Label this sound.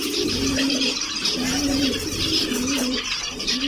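zebra finch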